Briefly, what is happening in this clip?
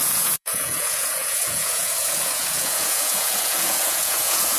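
Kubota M854K tractor's diesel engine running steadily under load while its rear-mounted flail mower shreds dry crop stubble.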